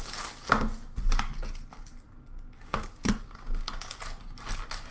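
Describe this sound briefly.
Hands handling and opening a 2020-21 Upper Deck Ultimate hockey card box.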